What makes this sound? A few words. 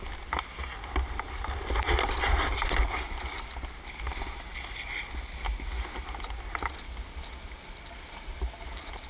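snow sliding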